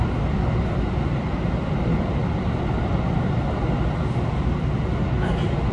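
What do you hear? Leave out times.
A JR Tokaido Line rapid train running at speed, heard from inside the car.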